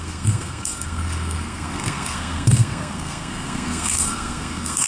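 Handling noise of paper, fabric swatches and a roll of cello tape: scattered light taps and rustles, with a few short rasps in the second half, over a faint low hum.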